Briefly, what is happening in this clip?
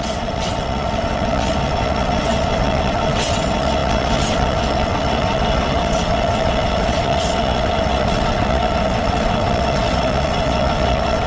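Class 66 diesel-electric freight locomotive with a two-stroke EMD V12 engine running steadily under power while hauling a freight train, heard from alongside together with its wheels on the rails.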